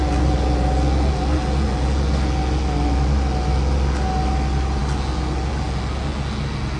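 Electric dog grooming clippers running with a steady motor buzz and low hum as they shear a matted coat.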